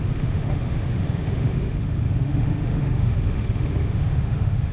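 Slow, congested street traffic: engines of motorcycles, auto-rickshaws and a van running at low speed, a steady low rumble.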